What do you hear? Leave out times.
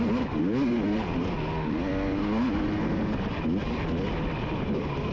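Enduro dirt bike engine ridden hard.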